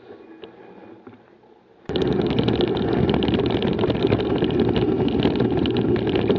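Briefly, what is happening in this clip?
Mountain bike ridden along a dirt trail, heard through a helmet-mounted action camera: wind buffets the microphone and the bike rattles and clicks over the ground in a loud, steady rush.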